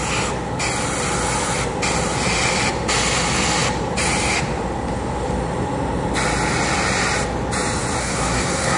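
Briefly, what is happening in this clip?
Gravity-feed airbrush spraying black surfacer: a steady hiss that stops and starts again many times.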